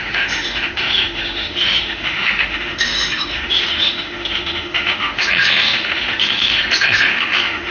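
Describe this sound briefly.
Seashells on a tiled floor played as percussion, tapped by hand in a quick, irregular stream of bright clicks and clinks, with louder clusters now and then.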